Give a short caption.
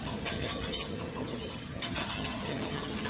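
Food sizzling on a hot hibachi griddle, with a metal spatula clinking and scraping against the steel plate.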